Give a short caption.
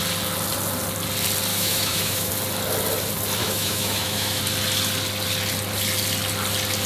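Handheld shower head spraying water onto soapy plastic parts in a bathtub, a steady hiss of spray with a steady low hum under it.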